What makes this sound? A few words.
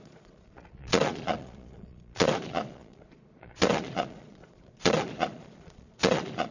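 rifle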